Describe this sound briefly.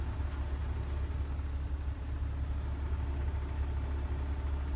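Heavy truck engine idling: a steady low rumble with no change in speed.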